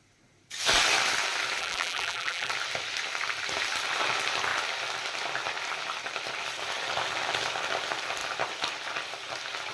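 Raw chicken pieces going into hot oil in a kadai: a sudden loud sizzle about half a second in, then steady frying sizzle that eases slightly toward the end.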